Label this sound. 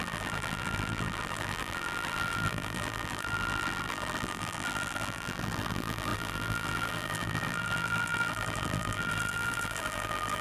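fire engine siren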